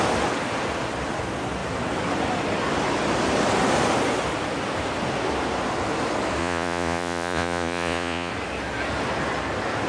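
Small Black Sea waves breaking on a sandy beach, the wash swelling and easing about every four seconds, with some wind on the microphone.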